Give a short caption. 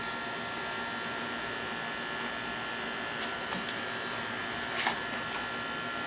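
A steady motor hum with a high-pitched whine runs throughout.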